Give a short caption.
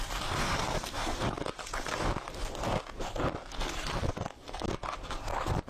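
Freezer frost being bitten and chewed close to the microphone: a dense, continuous run of crunching and crackling.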